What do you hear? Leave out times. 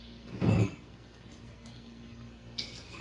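Irregular knocks and clatter of kitchen things being handled.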